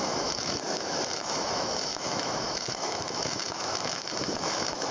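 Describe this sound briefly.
Consumer aerial fireworks bursting and crackling.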